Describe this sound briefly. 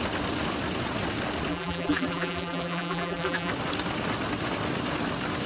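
Engine of a portable concrete mixer running steadily at a constant speed.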